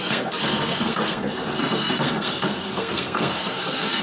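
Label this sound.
machinery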